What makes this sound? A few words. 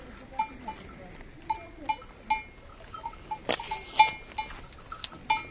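cow bell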